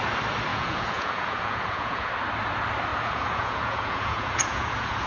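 Steady low rumble and hiss of a roadside scene with stopped vehicles idling nearby, with a short high-pitched chirp about four and a half seconds in.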